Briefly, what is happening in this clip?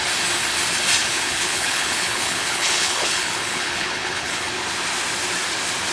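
Grain train covered hopper cars rolling past steadily, steel wheels running on the rails. Several short, high-pitched wheel squeals cut through.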